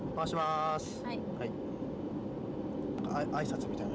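Steady low road and engine noise inside a moving car's cabin, under talk.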